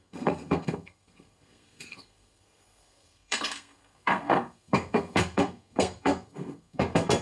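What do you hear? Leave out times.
Parts of a cast iron coffee grinder being handled.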